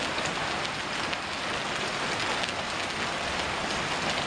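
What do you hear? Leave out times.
Heavy rain mixed with hail pouring down onto pavement and standing water: a dense, steady hiss with scattered sharper hits.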